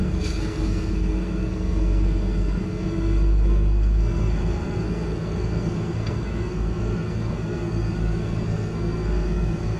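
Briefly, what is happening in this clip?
Lobster boat's engine running steadily under way, a low rumble with a few faint clicks.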